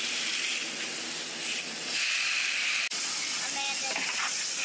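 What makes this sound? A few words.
garden hose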